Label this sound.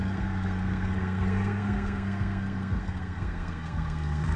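truck engine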